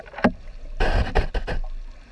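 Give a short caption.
Underwater sound from a submerged camera: muffled water movement and gurgling, with irregular clicks and knocks.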